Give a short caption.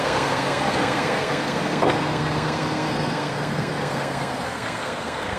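Volvo FH 440 truck's six-cylinder diesel running at low revs as the rig drives slowly past, with road noise.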